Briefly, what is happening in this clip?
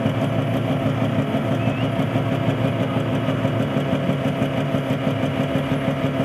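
An engine idling steadily with an even, pulsing beat.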